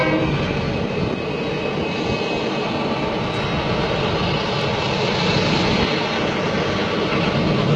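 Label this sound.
train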